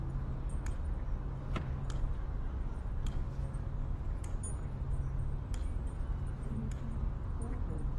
The Malvern Theatres, Malvern, UK
A warm, quiet afternoon in the Priory Park behind the theatres. I sit outside the rear entrance to the foyer concentrating on the passing voices, birds, a jet plane, and children playing far in the distance.
MixPre 6 II with 2 Sennheiser MKH8020s on the table in front of me at head height while I am sitting.